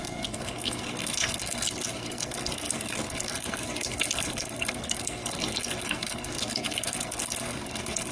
Soundscapes > Indoors
A recording of a pet water fountain running. Both the water stream produced and the whir of the motor and pump can be heard.